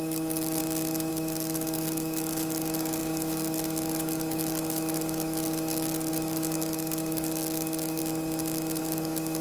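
Steady, unchanging hum made of a stack of fixed tones: the drone of a single-engine piston training aircraft cruising on downwind, heard through the cockpit intercom feed.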